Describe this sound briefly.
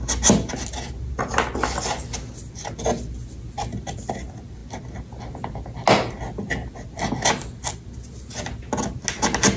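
Wooden spring clothespins, reinforced with rubber bands, being picked from a pile and clipped one by one onto glued kerfed lining along a wooden instrument rim. They make scattered light clicks and wooden clacks.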